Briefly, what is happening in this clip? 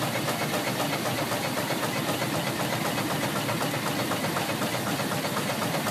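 1919 Emerson-Brantingham 60 hp steam traction engine running under load, belt-driving a John Deere threshing machine that is threshing oats. The sound is a steady, fast, rhythmic beat of machinery.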